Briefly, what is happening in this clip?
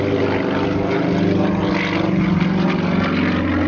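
Single-engine aerobatic propeller plane flying manoeuvres overhead. Its engine note rises and falls in pitch as it rolls and tumbles.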